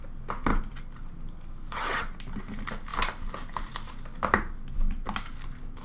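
Trading-card packaging and cards being handled: tearing and crinkling of wrapping, with scattered short clicks and taps of cards and boxes.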